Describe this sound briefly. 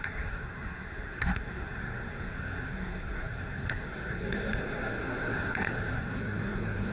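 Kymco scooter engine running while riding.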